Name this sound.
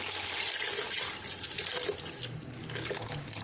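liquid pouring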